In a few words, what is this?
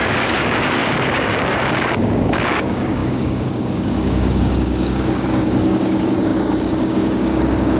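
aircraft engine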